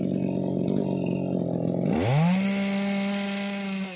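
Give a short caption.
Maximus 57cc two-stroke chainsaw revving with no load, in repeated throttle blips.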